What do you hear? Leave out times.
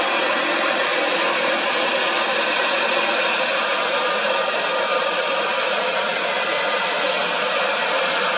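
De Havilland Canada DHC-3 Turbo Otter floatplane's turboprop engine running at low power as it taxis on the water: a steady whine over a broad rushing sound.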